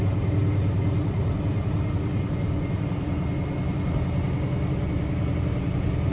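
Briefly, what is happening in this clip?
Diesel engine of a Mack Granite truck running steadily with a low drone.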